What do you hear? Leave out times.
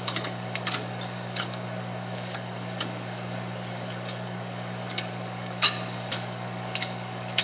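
Hand ratchet clicking in short runs.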